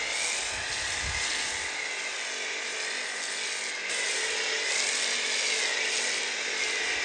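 Pressure washer spraying snow foam through a foam cannon: a dense hiss of spray over a high whine from the washer that wavers slowly in pitch. The sound breaks and comes back slightly louder about three and a half seconds in.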